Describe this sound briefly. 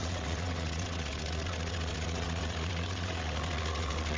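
Large gas engine of a tree-work machine running steadily: a constant low hum under a wide, noisy hiss, with a faint wavering tone above.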